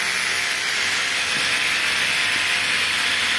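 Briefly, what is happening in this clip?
Electric dog-grooming clipper running steadily, a continuous even hiss-like buzz as it cuts through a Tibetan mastiff's thick coat.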